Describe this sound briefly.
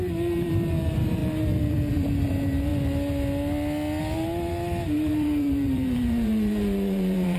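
BMW S1000RR inline-four engine heard from on board at track speed, its note climbing hard under acceleration and falling back on the brakes several times over, with steady wind rush.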